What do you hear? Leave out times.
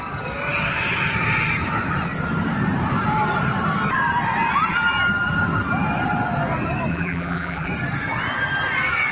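Amusement-ride riders screaming.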